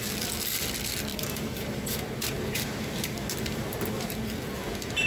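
Plastic food packets crinkling and crackling as they are handled and shifted in a chest freezer, in a few short irregular bursts over a steady low hum.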